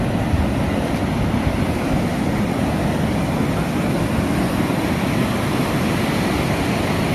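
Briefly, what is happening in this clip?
Muddy flash-flood water rushing steadily down a rocky gully, a continuous even rush of turbulent water over stones.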